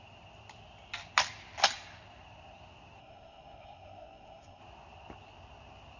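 An Iver Johnson PAS12 pump-action 12-gauge shotgun being fired: three sharp bangs in quick succession about a second in, the last two the loudest, with a short echo trailing the last. A faint steady high insect chirring runs underneath.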